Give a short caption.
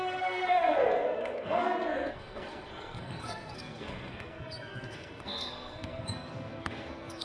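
Indoor basketball game.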